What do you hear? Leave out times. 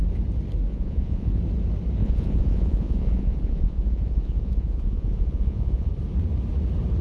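Loud, steady noise of a jet airliner moving fast along the runway, heard from inside the cabin: engine noise and wheel rumble, heaviest in the deep low end.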